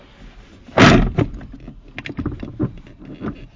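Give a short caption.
Knocks and clunks from a brake booster and master cylinder being pushed against the firewall and worked to line its studs up with the holes.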